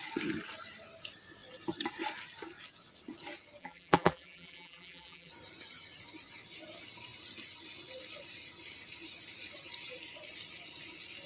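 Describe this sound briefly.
Wooden spoon stirring and knocking chunks of meat around inside a clay handi as they fry in their own rendered fat.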